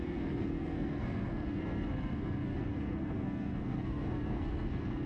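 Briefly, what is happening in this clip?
Yamaha TW200's single-cylinder four-stroke engine running under way at a steady cruise.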